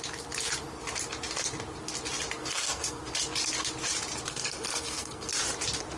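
Foil Yu-Gi-Oh booster pack wrapper crinkling and crackling as it is torn open and pulled apart by hand, in quick irregular bursts.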